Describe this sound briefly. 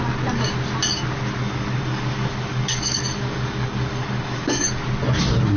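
A metal spoon clinking against a curry bowl and plates as curry is served: scattered sharp clinks, about eight.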